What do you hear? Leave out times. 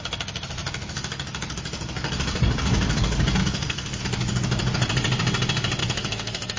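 Jackhammer breaking out old concrete footings, hammering fast and without a break, with a steady engine hum beneath it.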